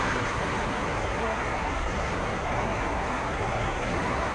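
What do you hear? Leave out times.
Steady rush of airflow and the whine of the electric brushless motor and propeller of a small RC foam plane, picked up by the camera riding on the airframe.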